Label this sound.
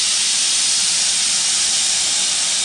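air blow gun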